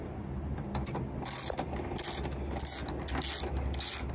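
Socket ratchet clicking in five short bursts about 0.6 s apart as it loosens an 8 mm bolt by hand strokes, over a steady low hum.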